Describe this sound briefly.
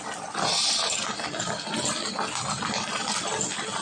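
Mashed greens and potato sticks cooking in a kadai, a faint steady sizzle and bubbling with small clicks and scrapes of a metal spatula.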